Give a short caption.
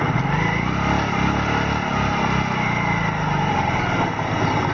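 Honda Shadow 125's small V-twin engine running while riding, with a steady rushing noise; the engine note changes pitch several times.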